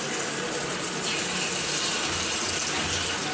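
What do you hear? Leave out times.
Hot coconut oil sizzling steadily in the cups of an unniyappam pan as unniyappam batter is ladled in, the hiss swelling a little as more batter goes in.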